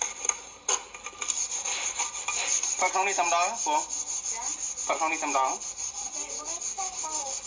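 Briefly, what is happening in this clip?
Irregular scraping and rubbing as a baby monkey claws and scrapes at the husk and flesh of split young coconut halves.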